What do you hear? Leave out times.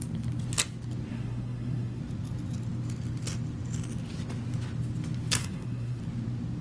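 Scissors cutting through thick layered duct tape.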